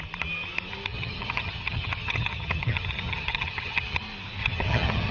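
Motorcycle engine running with rushing wind and road noise, picked up close by the rider's camera. There are two heavy thumps, about two and a half seconds in and again about four and a half seconds in. The engine note rises near the end.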